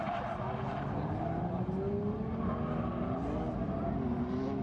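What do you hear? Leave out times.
A Chevrolet Corvette's V8 revving up and down again and again as the car drifts, its tyres squealing and smoking, in loud repeated throttle stabs.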